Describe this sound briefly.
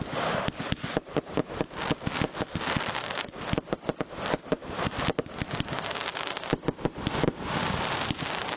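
A 50-shot firework cake firing in rapid succession.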